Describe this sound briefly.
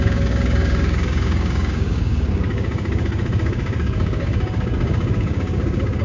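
Auto-rickshaw engine running loudly and steadily as the three-wheeler drives along, heard from inside its open passenger cabin.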